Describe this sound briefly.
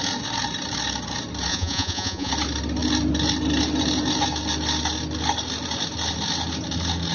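Manual chain hoist being worked by hand, its chain rattling and clicking rapidly and continuously as the axle is lifted, over a steady low hum.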